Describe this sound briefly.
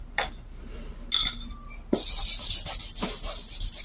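Pencil scratching across sketchbook paper in bursts of shading strokes.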